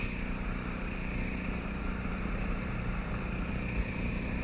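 Small boat's outboard motor running at a steady speed, pushing the jon boat along, with water rushing past the hull.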